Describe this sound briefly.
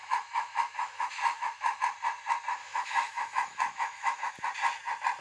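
Model Garratt steam locomotive's sound decoder playing steam exhaust chuffs through its onboard speaker: an even beat of hissing chuffs that quickens slightly as the locomotive runs, over a faint steady hum.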